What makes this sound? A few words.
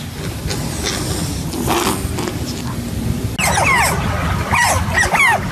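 otter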